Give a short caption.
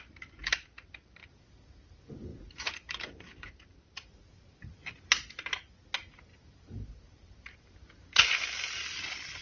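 Diecast metal toy cars being handled, giving many light clicks and taps.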